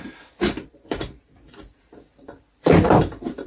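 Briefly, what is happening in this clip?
Irregular metallic knocks and clunks of a hand tool working on the spark plug of an old BSA stationary engine, the tool knocking against the engine's sheet-metal cylinder cowling. About ten separate knocks.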